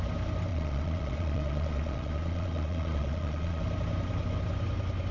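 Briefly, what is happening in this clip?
UTB U445 DT 4x4 tractor's diesel engine running steadily under way, heard from inside the cab.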